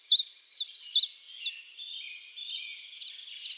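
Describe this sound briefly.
Common chiffchaff singing.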